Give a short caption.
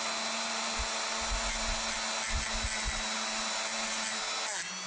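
Dremel rotary tool on a low speed setting, its abrasive cut-off wheel spinning with a steady whine as it cuts into aluminium wire.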